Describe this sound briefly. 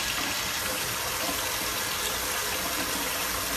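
Kitchen tap running steadily into a sink.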